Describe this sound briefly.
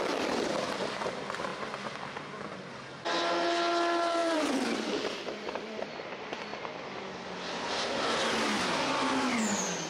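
IMSA race cars at speed passing one after another, each engine note falling in pitch as it goes by, four or so passes in all.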